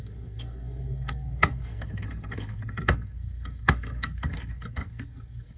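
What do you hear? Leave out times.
Small screwdriver and metal parts clicking and tapping against a Telechron clock movement while the screws holding its rotor and coil are undone.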